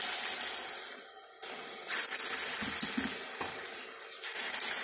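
Jackfruit jamun batter deep-frying in hot oil: a faint, steady sizzling and bubbling, with louder spurts of sizzle a few times as fresh lumps of batter drop into the oil.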